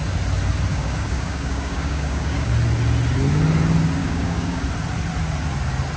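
Steady rush of water running down the Crown Fountain's glass-block tower, with a motor vehicle's engine accelerating from about two and a half seconds in and fading out a few seconds later.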